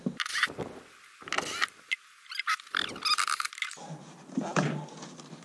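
Cordless drill-driver running in several short bursts as it backs out the screws holding a caravan's plastic wheel-arch trim, with clicks of handling in between.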